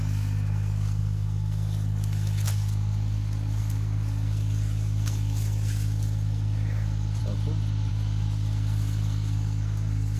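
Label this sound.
engine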